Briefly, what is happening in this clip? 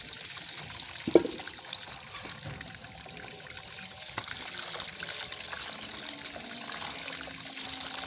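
Cold water poured in a steady stream onto boiled moringa flowers in a perforated steel colander, cooling the flowers after boiling.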